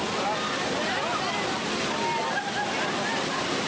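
Steady rush of falling water from a lit water curtain, with many voices chattering over it.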